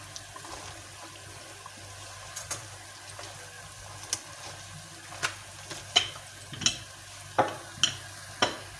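Namak pare dough pieces deep-frying in hot oil in a karahi with a faint, steady sizzle while a wire skimmer stirs them, nearly done and turning golden brown. Sharp clicks and taps come through, a few at first and then about two a second over the last few seconds.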